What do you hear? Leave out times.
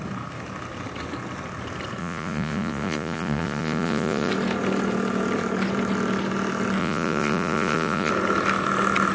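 OO gauge model diesel locomotive hauling a rake of open wagons along the track, a steady engine-like drone with light wheel clicking.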